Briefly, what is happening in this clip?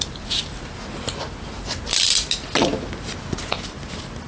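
Scissors snipping card paper in short, irregular cuts.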